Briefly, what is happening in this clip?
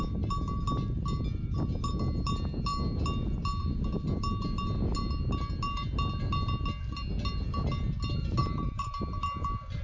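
Metal cowbells on grazing cows' collars clanking irregularly, several bells of different pitch.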